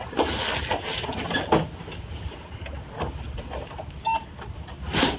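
Handling noise from a patient's leg being flexed and pressed on a padded vinyl treatment table: soft clothing and cushion rustle, with one sharp click about a third of half a second in.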